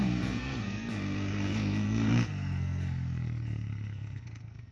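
Enduro dirt bike engine revving up and down as the rider brakes and turns through a tight taped course. About halfway through the sound changes abruptly, and the engine note then holds steadier and fades away.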